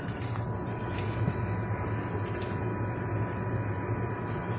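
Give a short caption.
Steady low drone of a GAZelle Next minibus's Evotech four-cylinder engine, running on LPG, heard from inside the cabin, with a thin steady whine above it.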